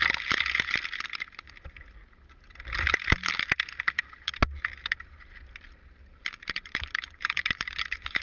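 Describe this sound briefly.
Ice axe and crampons scraping and striking snow-covered granite during mixed climbing.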